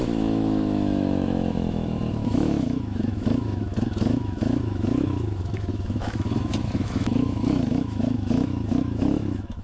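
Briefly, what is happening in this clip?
Kayo pit bike's YX 140cc single-cylinder four-stroke engine running under the rider.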